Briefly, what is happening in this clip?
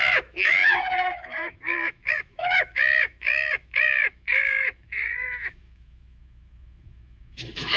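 A large crow-like bird cawing harshly: a quick run of about ten calls, the first two longest.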